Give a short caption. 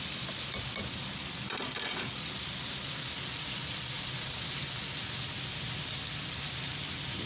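Chicken pieces deep-frying in hot oil in a frying pan, a steady sizzle.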